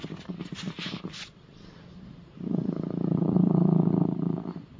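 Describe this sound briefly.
Domestic cat purring while being stroked.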